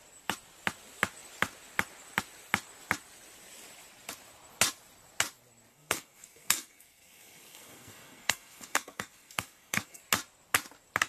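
A series of sharp knocks or strikes in quick succession, about three a second. They come in two runs, with a few scattered strikes and a short pause between them.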